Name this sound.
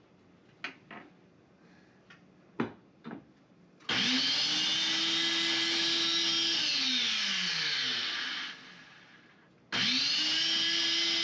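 blender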